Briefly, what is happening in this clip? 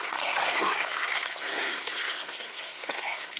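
Water trickling and splashing off a fish trap as it is hauled up and handled at the river's edge. It comes unevenly, in surges.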